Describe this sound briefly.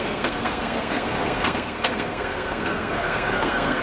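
Two Victorian Railways T class diesel-electric locomotives running light engine past at low speed, their diesels running steadily.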